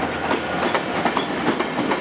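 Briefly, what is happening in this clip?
Passenger coaches rolling past at close range, their wheels clicking over the rail joints in a rapid clickety-clack that slowly fades as the train pulls away.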